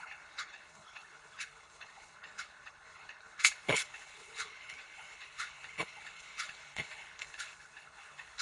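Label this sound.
clock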